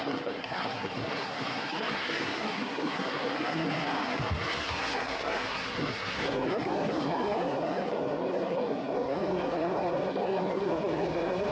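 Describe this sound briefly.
Water rushing through an enclosed Polin Aquatube body slide as a rider slides fast down it, a loud continuous wash of noise.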